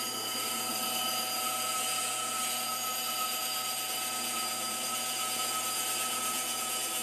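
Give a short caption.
Small lathe-mill-drill turning a cast iron brake rotor with a carbide insert on a light cut: a steady metal-cutting noise with high ringing tones held throughout, over the machine's running hum.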